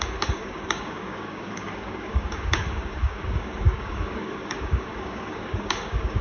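Sharp, scattered clicks and a few low knocks of hands and tools working on a laptop's plastic case and parts, over a steady background hiss.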